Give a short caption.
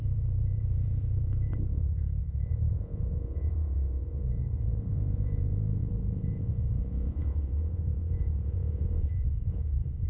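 Mazda RX-7 FC's turbocharged 13B rotary engine, freshly started after a hard start, idling steadily as heard from inside the cabin.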